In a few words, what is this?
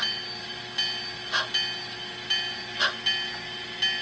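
model locomotive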